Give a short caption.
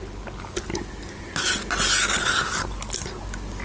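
Yogurt being eaten with a metal spoon from a plastic cup.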